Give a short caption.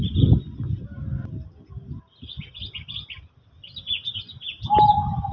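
Birds chirping in short, high twittering runs.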